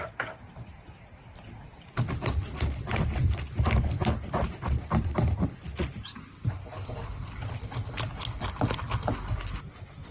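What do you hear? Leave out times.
A knife scraping the scales off a small fish on a wooden cutting board.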